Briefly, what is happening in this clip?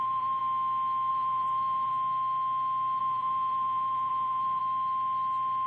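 Emergency Alert System attention signal: a single steady alert tone at about 1050 Hz, the NOAA Weather Radio warning-alarm tone, held unbroken. It signals that an emergency warning, here a flash flood warning, is about to be read.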